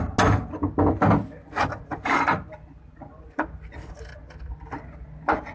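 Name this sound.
hammer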